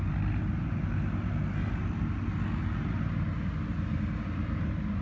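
Several farm tractors' diesel engines running together under heavy load, a steady low drone, as they tow a loaded sugarcane trolley.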